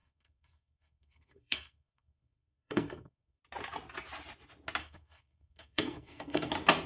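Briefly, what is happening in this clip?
Scattered single clicks.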